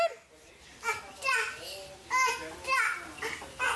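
A toddler babbling: about five short, high-pitched calls with pitch sliding up and down, spaced with short pauses between.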